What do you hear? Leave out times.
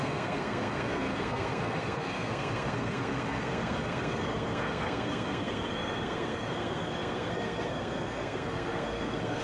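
JNR-type 115 series electric multiple unit pulling out.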